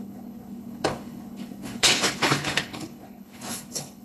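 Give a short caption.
Scattered metallic clanks and clinks of stainless steel rods and a steel pipe lever knocking against a bench vise as the rods are bent.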